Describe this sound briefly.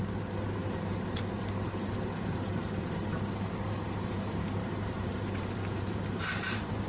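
Steady sizzling from a steel pot of mutton and zucchini cooking on the hob, with a low hum underneath.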